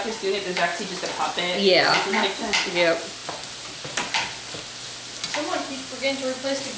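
Ground beef sizzling as it browns in a nonstick skillet, stirred and broken up with a utensil that scrapes and ticks against the pan.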